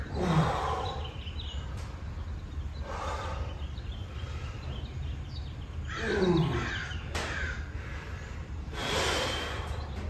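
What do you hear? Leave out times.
A woman's effortful breathing, exerting during kettlebell squats with overhead presses.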